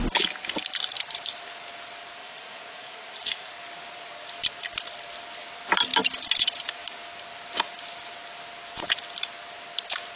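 Measuring tools handled on a window sill: scattered light clicks and clinks of rulers, a tape measure and a pen, busiest about halfway through, over a faint steady hum.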